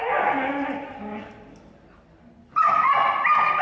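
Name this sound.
dog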